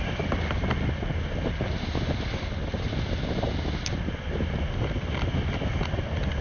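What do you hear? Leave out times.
Wind buffeting the microphone of a pole-mounted camera in flight under a tandem paraglider: a loud, steady, low rumble of rushing air.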